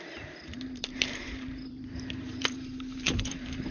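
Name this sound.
boat motor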